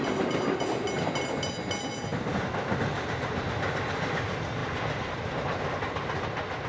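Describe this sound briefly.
Freight train of grain hoppers and container wagons running fast through a level crossing, its wheels rolling on the rails, while the crossing's warning bell rings in a fast steady rhythm.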